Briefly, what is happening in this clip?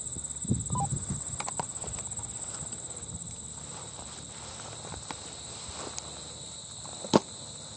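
Federal Signal 508 mechanical siren winding down.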